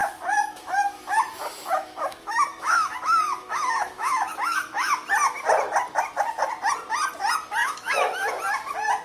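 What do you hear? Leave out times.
A litter of newborn bull terrier puppies squeaking and whining without pause.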